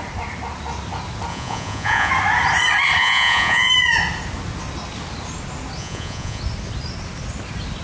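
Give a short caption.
Gamefowl roosters crowing.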